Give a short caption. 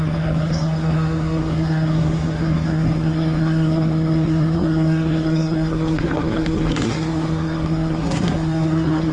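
Steady electric hum of a bass boat's trolling motor holding the boat along the shore.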